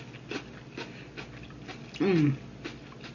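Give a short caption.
A person chewing raw pepper pieces close to the microphone: a run of soft, crisp crunching clicks.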